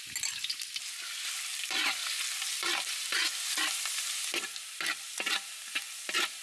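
Minced garlic sizzling in hot oil in a metal wok, with a metal spatula scraping and clanking against the pan at about two strokes a second as it is stirred.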